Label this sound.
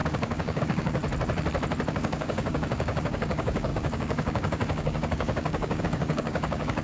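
drone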